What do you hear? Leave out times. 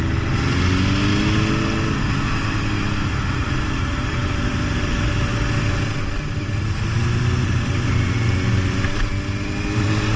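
Motorcycle engines heard from on board a moving sport bike, under steady wind rush.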